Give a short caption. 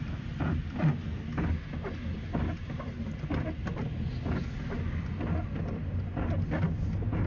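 Heard from inside a car driving on a wet road in heavy rain: a steady low engine and tyre rumble, with irregular sharp ticks of rain striking the windshield and roof.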